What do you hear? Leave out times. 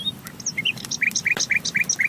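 Common nightingale singing.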